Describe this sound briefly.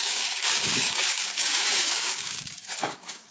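Clear plastic packaging bag crinkling as it is handled and pulled off a power adapter.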